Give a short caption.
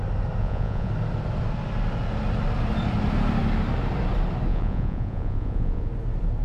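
A truck passing close on the street.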